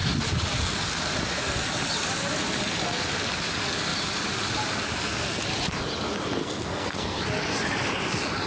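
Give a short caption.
Steady hiss of light rain falling outdoors.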